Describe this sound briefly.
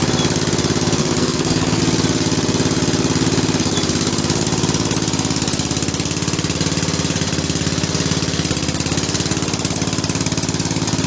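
Snapper rear-engine riding mower's engine running steadily.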